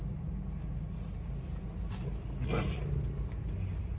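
Steady low rumble of a car's engine running, heard from inside the cabin. A brief spoken exclamation comes about two-thirds of the way through.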